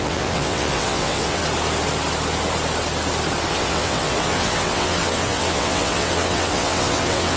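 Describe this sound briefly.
Steady rush and splash of water churned up by a pickup truck's wheels as it wades through shallow floodwater, with a low, even hum underneath.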